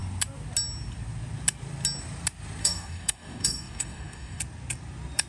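Zippo lighter lid flicked open and snapped shut over and over: a sharp metallic click every half second or so, many of them followed by a short bright ping.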